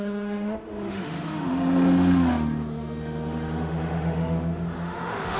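Sports-car engines accelerating down a race-track straight, the pitch climbing and then dropping at each gear change. Near the end a red C7 Chevrolet Corvette's V8 passes close by in a loud rush of engine and tyre noise.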